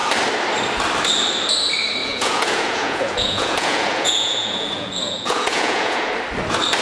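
Squash rally: the ball cracks off rackets and walls about once a second, with shoes squeaking sharply on the wooden court floor between strikes.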